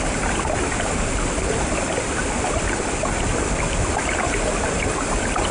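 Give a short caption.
Mountain stream water rushing and splashing over rocks close to the microphone, below a partly frozen waterfall.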